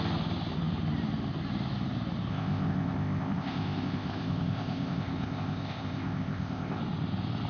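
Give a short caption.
Helicopter running on the ground.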